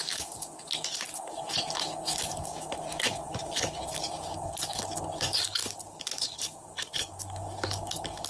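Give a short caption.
Sticky glossy slime being peeled out of a silicone mould and squeezed between the fingers, making many small irregular crackling clicks and pops.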